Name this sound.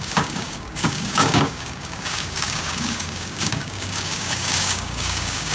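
plastic wrap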